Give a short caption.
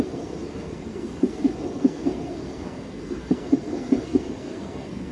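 Class 707 (Siemens Desiro City) electric multiple unit pulling out of a station.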